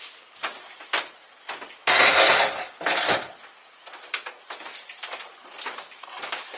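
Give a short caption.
Metal-legged upholstered chairs being moved and set down on a hardwood floor: a run of knocks and clicks.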